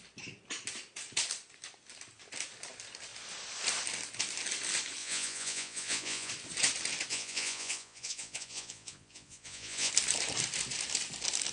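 Crinkling and rustling with scattered clicks from Havanese puppies and their mother moving and playing right up against the microphone on the carpet, loudest in two spells, about three and a half seconds in and again about nine and a half seconds in.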